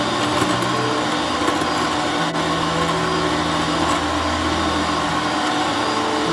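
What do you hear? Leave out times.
A 5-speed electric hand mixer running, its wire beaters whipping liquid to a foam in a glass bowl: a steady motor whir with a thin high whine.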